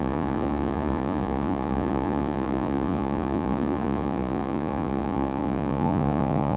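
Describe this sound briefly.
Running noise heard inside a Sotetsu 10000 series electric train car with a Mitsubishi IGBT-VVVF inverter: a steady rumble of the car moving along the rails.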